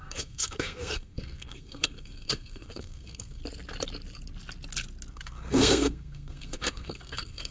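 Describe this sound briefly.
Close-miked eating of a pentol begal meatball and beef ribs in spicy broth: irregular biting, chewing and scraping with many sharp wet clicks, broken by several louder knocks.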